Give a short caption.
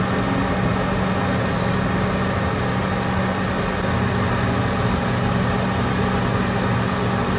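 Induction cooker running with a steady, unchanging hum under a pan of boiling broth.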